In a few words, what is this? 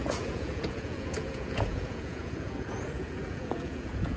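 vehicle engine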